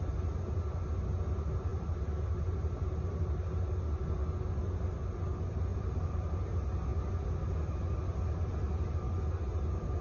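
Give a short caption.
Bus engine and road noise heard from inside the saloon while the bus is driving.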